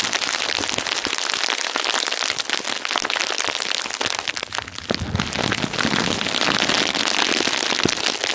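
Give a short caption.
Hard plastic bubble wrap squeezed and rubbed by hand, giving a dense, continuous crinkling and crackling.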